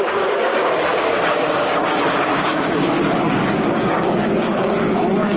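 Loud, steady jet noise from an F-35A Lightning II's single Pratt & Whitney F135 turbofan as the fighter flies overhead.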